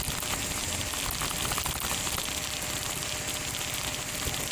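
Motorcycle engine running low and steady on a slippery muddy descent, with scattered clicks and crackles from the tyres on the wet track. The sharpest clicks come at the very start and about a second in.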